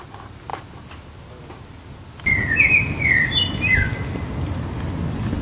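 A quiet room with a few faint clicks gives way, about two seconds in, to outdoor ambience. A songbird sings a short phrase of quick rising and falling notes lasting about a second and a half.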